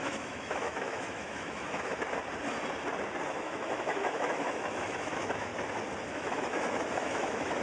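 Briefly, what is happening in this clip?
Freight cars of a CN freight train rolling past, their steel wheels clattering on the rails in a steady din.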